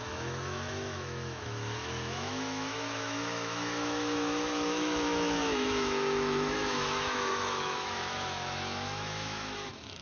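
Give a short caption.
Pulling truck's engine at full throttle under the load of the sled.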